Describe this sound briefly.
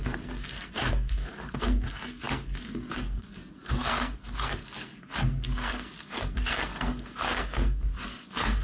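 Slime being squeezed and folded by hand, giving a quick, irregular run of sticky clicks and pops with soft low thuds.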